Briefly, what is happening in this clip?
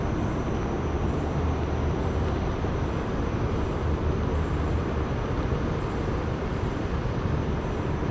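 Outdoor street ambience beside a road: a steady hum of traffic.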